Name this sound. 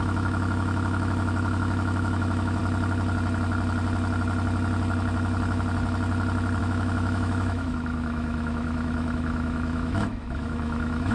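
car exhaust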